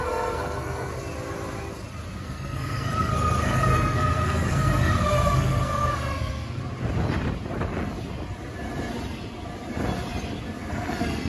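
BNSF freight train passing close at speed. The lead diesel locomotive's horn dips in pitch as it goes by and ends about two seconds in. The locomotives then rumble past, and from about halfway on the double-stack container cars clatter over the rails in quick, uneven clacks.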